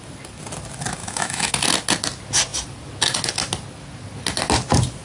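Scissors snipping through cardstock, trimming off a flap: quiet, quick snips in three short runs, about two seconds in, just after three seconds, and again near the end.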